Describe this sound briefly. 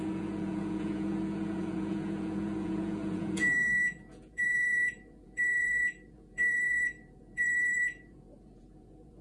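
Microwave oven running with a steady hum.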